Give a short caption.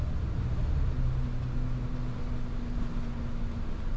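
Double-decker bus running, heard from inside on the upper deck: a steady engine-and-road rumble, with the engine's pitch rising and falling as the bus speeds up and slows.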